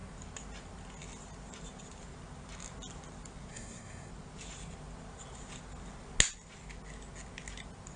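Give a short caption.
Hard plastic model-kit parts clicking as they are pressed together, with faint handling ticks.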